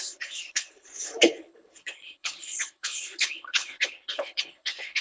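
A whiteboard eraser rubbed back and forth across a whiteboard, in quick, even wiping strokes at about three a second.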